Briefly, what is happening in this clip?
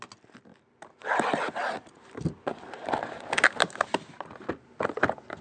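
Hands tearing the plastic wrap off a sealed trading-card hobby box and opening the cardboard box: bursts of ripping, crinkling and scraping.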